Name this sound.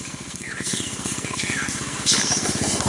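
monkey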